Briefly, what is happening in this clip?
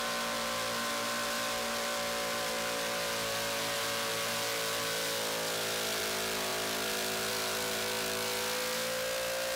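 Pro Street pickup truck's engine at full throttle, pulling a weight-transfer sled.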